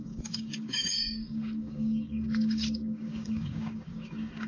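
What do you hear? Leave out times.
Scattered light clicks and taps of metal being handled.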